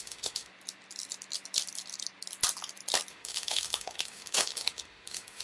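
Foil trading-card pack wrapper crinkling and tearing as gloved hands open it, a dense run of irregular sharp crackles.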